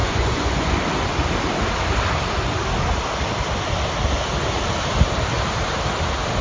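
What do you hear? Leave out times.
Ocean surf washing steadily onto a sandy beach, with wind buffeting the microphone in a gusty low rumble.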